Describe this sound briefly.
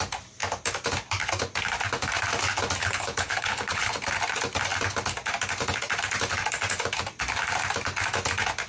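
Fast, continuous typing on an Apple Extended Keyboard II with salmon Alps SKCM switches and Apple Alps keycaps: a dense stream of key clicks, broken by a few brief pauses.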